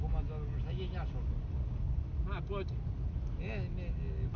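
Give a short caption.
Car driving on an unpaved gravel road, heard from inside the cabin: a steady low rumble of engine and tyres, with a man's voice talking over it on and off.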